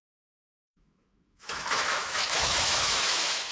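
Dead silence, then about a second and a half in a loud rushing noise that swells up and holds for about two seconds before fading near the end.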